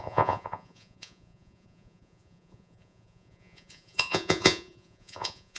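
A tablespoon measure clinking and tapping against bowls as grated orange rind is scooped and knocked into a stainless-steel mixer bowl. A few sharp clinks come at the start, then a pause, then a quick run of clinks about two-thirds of the way through and one more near the end.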